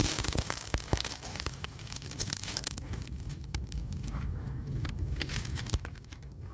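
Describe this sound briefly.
Squash plant leaves and stems rustling and crackling as squash flowers are picked by hand.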